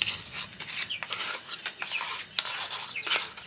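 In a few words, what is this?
chicken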